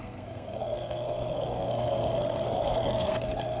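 Freshly acid-filled Yuasa YTX12-BS AGM motorcycle battery percolating: a steady fizzing and bubbling from inside its cells, heard close over the open fill holes and growing louder over the first second or two. It is the sulfuric acid reacting with the lead plates as the battery activates, giving off gas and heat.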